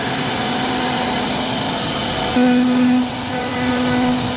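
Wood carving machine running as it cuts: a steady motor whine over a noisy hiss, swelling louder twice in the second half, each swell under a second long.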